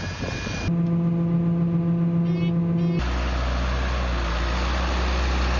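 Farm tractor engines running in short montage clips, the sound changing abruptly about half a second in and again about two and a half seconds in. The last clip is a John Deere 8310's diesel engine running steadily with a low, even tone.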